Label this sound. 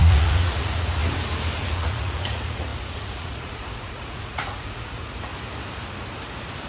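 handling noise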